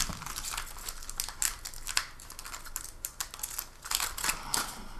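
Foil wrapper of a hockey trading-card pack crinkling and tearing as it is pulled open by hand, in quick irregular crackles. The crackles are loudest right at the start and pick up again near the end.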